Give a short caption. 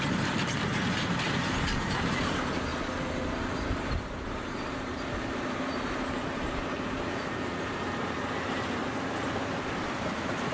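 Caterpillar D6 LGP bulldozer's diesel engine running steadily as the crawler pushes a blade-load of gravel and dirt across a driveway.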